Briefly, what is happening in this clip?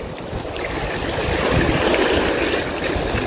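Small waves washing over a rocky reef shore.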